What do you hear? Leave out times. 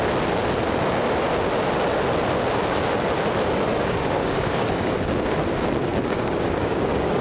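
Steady rush of wind over the microphone of a sport bike travelling at highway speed, drowning out the engine.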